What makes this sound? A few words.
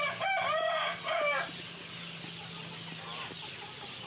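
rooster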